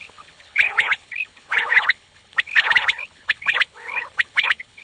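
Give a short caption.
Common quail (batair) calling over and over.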